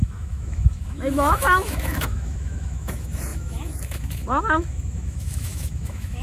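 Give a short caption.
Thin sheets of dry wood veneer being picked up and stacked by hand, with scattered light clatters and knocks over a steady low rumble.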